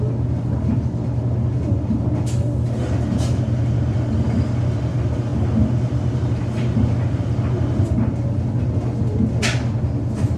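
Samsung front-loading washing machine tumbling a single wet towel: a steady motor hum with water sloshing in the drum and a few short, sharp splashes or knocks, the loudest about nine and a half seconds in.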